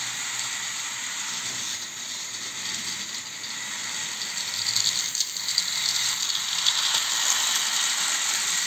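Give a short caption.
HO scale model train running on the layout's track: a steady whirring hiss from the wheels and motor rolling over the rails.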